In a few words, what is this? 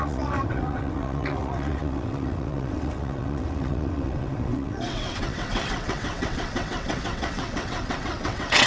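engine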